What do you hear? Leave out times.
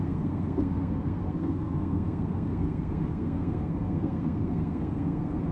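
Electric commuter train running at speed, heard from inside the carriage as a steady rumble and road-like rail noise.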